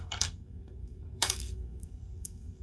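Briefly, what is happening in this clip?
Bench handling noise during projector reassembly: a few short scraping rubs, with scattered light metallic clicks and taps of small screws and a screwdriver.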